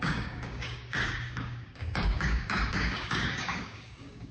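A dancer's shoes clicking and tapping on a hard studio floor: a string of short, sharp, uneven clicks that stops about three and a half seconds in and starts again near the end.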